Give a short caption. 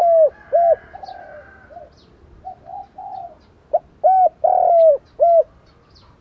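Spotted dove cooing.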